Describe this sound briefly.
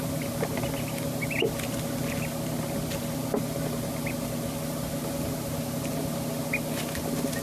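Two-day-old ducklings peeping.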